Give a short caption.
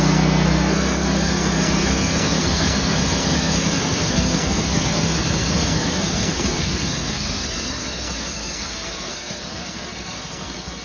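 Log Father LF2236 band sawmill running.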